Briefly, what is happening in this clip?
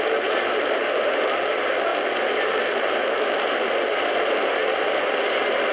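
Qodosen SR-286 portable radio's speaker playing a long-wave AM station on 153 kHz (Radio Algérie), heavy with static hiss and the programme faint underneath.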